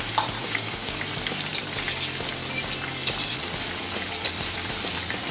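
Batter-coated bread pockets deep-frying in hot oil over a high gas flame: a steady sizzle with scattered pops and crackles as a fork moves them about in the pan.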